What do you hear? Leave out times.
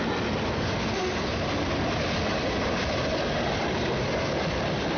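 Mixed freight cars (tank cars, boxcars and covered hoppers) rolling past close by: a steady, loud rumble of steel wheels on the rails, with scattered clicks over the rail joints.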